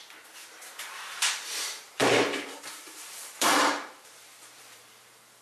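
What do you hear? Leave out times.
Plastic bucket of bread dough set down on a wooden table and its plastic lid pressed on: a series of sharp knocks and clatters.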